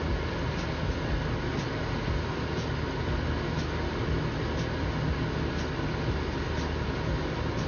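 A wooden spatula stirring a thick simmering stew in a pan, with light clicks against the pan about once or twice a second, over a steady low hum.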